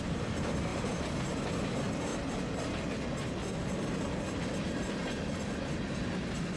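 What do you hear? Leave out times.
A train's cars rolling steadily past on the rails.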